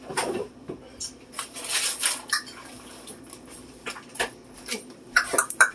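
Soft crinkling and rustling of plastic cheese bags being handled, with scattered light clicks and taps that grow busier in the last second.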